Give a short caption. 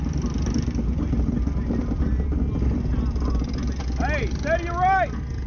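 ATV engine running steadily under way on a dirt trail.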